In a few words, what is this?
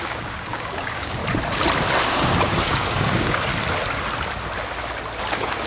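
waves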